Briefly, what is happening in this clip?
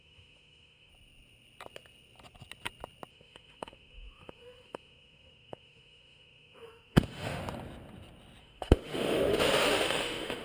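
ShowTime Star Spangled Bangers canister artillery shell fired from its mortar tube: a sharp launch bang.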